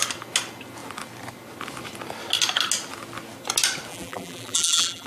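A stirrer clinking and tapping against small plastic cups of water as pH indicator drops are stirred into each sample. It comes as scattered clusters of short clicks, over a faint steady hum.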